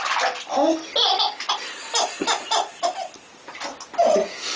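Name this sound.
bath water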